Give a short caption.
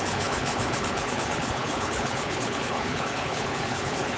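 A paper blending stump (esfumino) rubbing over graphite on drawing paper in quick repeated circular strokes, blending the shading into a smooth tone. It makes a steady scratchy rubbing.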